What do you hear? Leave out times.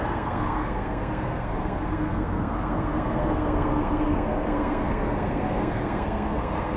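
Steady rush of traffic from cars and trucks passing on a multi-lane highway, mixed with wind rumble on the microphone of a moving bicycle. The level swells as heavier vehicles go by.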